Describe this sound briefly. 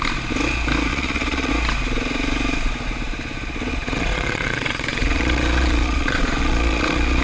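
Dirt bike engine running under the rider.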